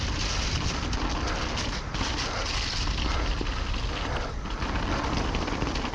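Downhill mountain bike ridden fast over a muddy trail: a steady rush of wind and tyre noise with a constant rattle and knocking of the bike over bumps.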